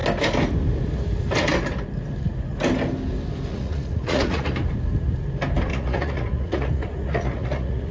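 XCMG XE75DA excavator's diesel engine running with a steady low rumble as the hydraulics raise the boom and bucket. Sharp clacks come through at irregular intervals, roughly every one to two seconds.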